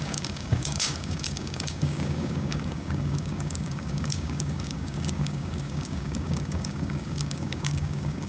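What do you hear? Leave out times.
Wood fire crackling in a fireplace: scattered snaps and pops over a low steady hum.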